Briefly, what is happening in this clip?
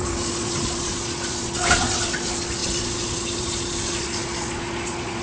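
Water running from a kitchen faucet into the sink.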